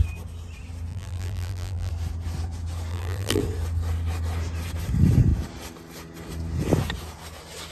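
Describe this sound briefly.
Detailing brush scrubbing leather cleaner into a car's leather rear seat, a rough rubbing and scratching, over a steady low hum.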